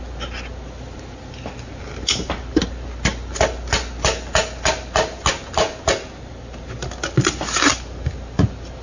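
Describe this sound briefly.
Ice being handled in a plastic container.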